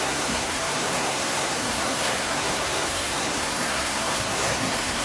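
Water running steadily down a concrete pool slide and splashing into the pool below, a constant rushing hiss.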